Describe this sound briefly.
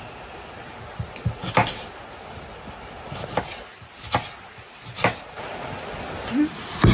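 Large kitchen knife chopping vegetables on a wooden cutting board.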